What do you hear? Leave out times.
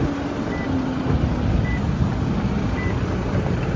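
Toyota Hilux engine idling with a steady low rumble that grows louder near the open engine bay.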